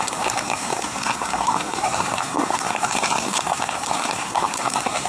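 A plastic spork stirring thick, simmering gravy with ground beef, peas and carrots in a small metal pot on an alcohol stove, with irregular clicks and taps of the spork against the pot and a soft bubbling underneath.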